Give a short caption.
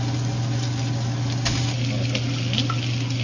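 Diced ham and vegetables sizzling in a nonstick wok while a wooden spatula stirs and scrapes them, with frequent light taps of utensils on the pan.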